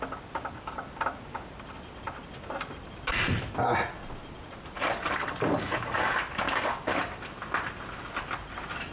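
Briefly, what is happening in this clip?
Intermittent metallic clinks, taps and clatter of hand tools and steel parts being handled while a new part is mounted on a metal lathe.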